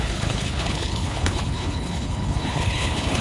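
Radio-controlled car's electric motor and drivetrain running, a steady low rumble with a thin steady whine.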